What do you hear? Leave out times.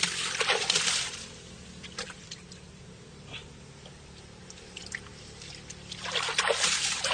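Hands splashing and sloshing muddy water in a shallow pool.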